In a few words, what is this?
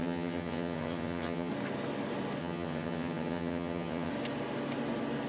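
motor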